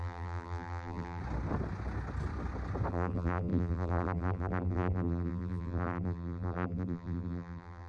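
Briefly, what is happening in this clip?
International 4900 truck's diesel engine idling steadily, with scattered knocks and rustles over it.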